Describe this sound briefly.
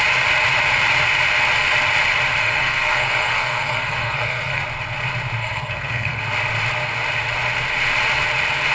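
Steady driving noise of a Mercedes-Benz C250 Coupe on the move: engine hum under road and wind noise, heard from on board the car.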